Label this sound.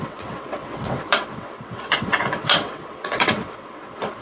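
sewing machine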